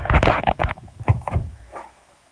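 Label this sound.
laughter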